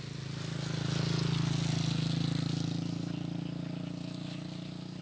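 A motor vehicle passing by on the road: its engine and tyre noise swell to the loudest about one and a half seconds in, then fade away.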